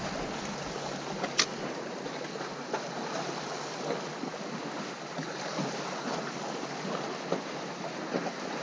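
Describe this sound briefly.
Sea surf washing steadily.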